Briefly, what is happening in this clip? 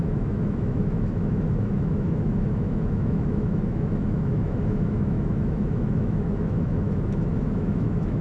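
Steady cabin noise of a Boeing 787-9 airliner: a constant low rumble of the engines and rushing air heard from a window seat.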